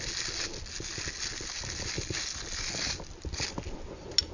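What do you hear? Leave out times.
Crinkling and rustling of a plastic or paper wrapper, with scattered small clicks, as hands work on a motorcycle turn signal and its wiring.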